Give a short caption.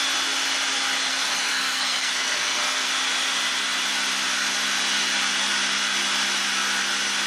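Radio-controlled helicopter fitted with lit RotorTech night blades, running steadily with a constant whir from its motor and spinning main and tail rotors.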